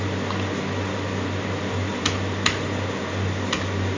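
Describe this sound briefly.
Buttons pressed on a Vitco milk analyzer's keypad: about eight sharp single clicks at irregular gaps, over a steady low hum.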